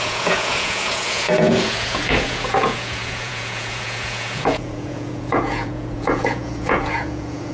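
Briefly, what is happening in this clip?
Duck and plum slices sizzling in an electric frying pan, with a few knocks of a utensil stirring them.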